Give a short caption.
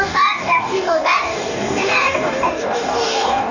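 A young girl talking in a high voice.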